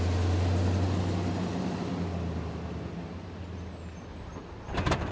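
An SUV's engine and tyres passing close by and pulling away up the road, the hum fading as it goes. About four and a half seconds in, a quick run of sharp clunks as its wheels cross the rails.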